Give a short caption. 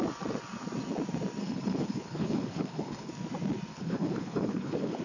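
Wind buffeting the microphone throughout, with brief high bird chirps.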